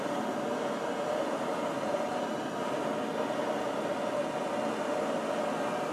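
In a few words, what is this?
gas torch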